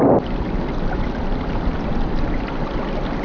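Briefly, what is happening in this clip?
River water flowing past in a steady rushing hiss.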